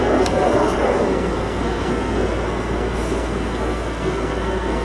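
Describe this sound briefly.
Osaka Metro 66 series subway train running slowly, heard from inside the car: a steady rumble of wheels and motors.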